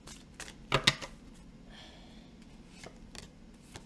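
A deck of tarot cards being shuffled and handled by hand: scattered crisp card clicks, with two sharp snaps about a second in that are the loudest sounds.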